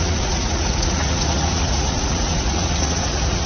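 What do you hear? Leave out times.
Veg manchurian balls deep-frying in hot oil in a wok: a steady sizzle with fine crackling.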